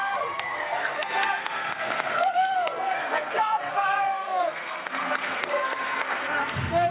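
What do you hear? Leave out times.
Basketball shoes squeaking on a hardwood gym floor in many short chirps, with a basketball bouncing and voices calling out during a youth game.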